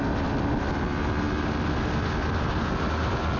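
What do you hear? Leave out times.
Kawasaki Ninja 400's parallel-twin engine at racing revs, heard from an onboard camera through heavy wind noise. The pitch repeatedly climbs and drops back as it shifts gears and slows for corners.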